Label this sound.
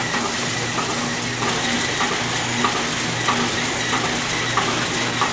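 paint mixing machine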